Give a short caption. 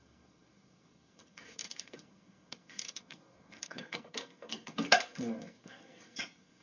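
Metal hand tools, a wrench and sockets, clinking and knocking against the motorcycle's steering-head hardware.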